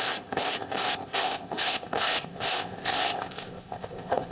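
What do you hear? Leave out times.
Ratchet wrench with a size 8 socket undoing a bolt.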